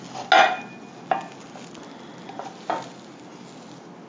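Spatula and nonstick frying pan knocking and scraping as an omelet is slid out onto a plate: one sharp clack about half a second in, then a few fainter knocks.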